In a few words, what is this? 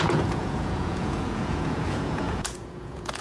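plastic bag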